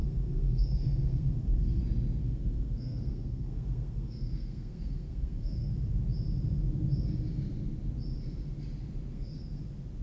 Charleroi, Belgique - Common Redstart
Into the 'AGC Roux' abandoned factory, an angry Common Redstart, longly shouting on different places of a wide hall.
Charleroi, Belgium